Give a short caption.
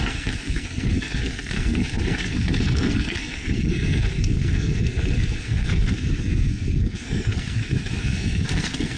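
Yeti SB150 mountain bike ridden fast down rocky dirt singletrack: tyres crunching and skidding over dirt and stones, the bike rattling over bumps, and wind buffeting the camera microphone. The sound is unsteady throughout.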